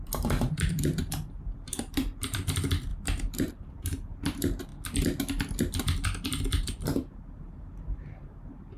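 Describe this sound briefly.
Typing on a computer keyboard.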